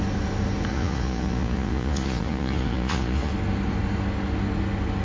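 Steady low hum with a constant pitch, plus two faint clicks about two and three seconds in.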